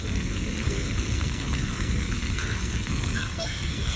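Steady hiss of splash-pad fountain jets spraying and spattering onto wet pavement, with a low rumble underneath.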